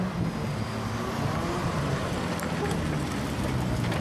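Drift car engine running hard up close, its low hum wavering in pitch as the revs rise and fall, under a heavy rush of noise.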